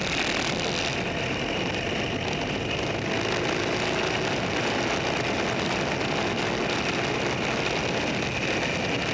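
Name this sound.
vehicle engine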